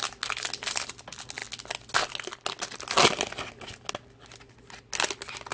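Foil wrapper of a Pokémon trading card booster pack crinkling and tearing as it is ripped open and the cards are pulled out, in irregular crackles with a quieter stretch around four and a half seconds in.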